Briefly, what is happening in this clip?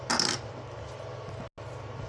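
Handling noise from a phone camera being moved and set down.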